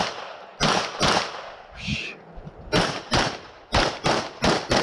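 Glock 34 9 mm pistol firing nine shots, mostly in quick pairs about a third of a second apart, with a pause of about a second and a half after the third shot.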